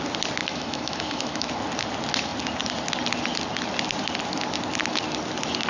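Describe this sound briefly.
Large wood bonfire crackling.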